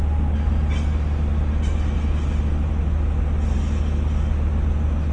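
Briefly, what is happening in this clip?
Indian Pacific train's diesel engine idling while standing at the station: a steady low drone.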